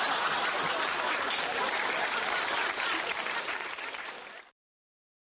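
Recorded audience applause, a stock applause effect after a joke's punchline: steady clapping that dies away near the end and cuts off about four and a half seconds in.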